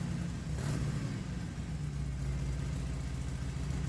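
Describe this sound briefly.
Harley-Davidson V-twin engine idling steadily in neutral just after starting, breathing through a newly fitted Vance & Hines VO2 air cleaner.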